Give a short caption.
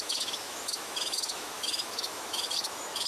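Insects chirping in short, irregular bursts of high, scratchy pulses, over a steady background hiss.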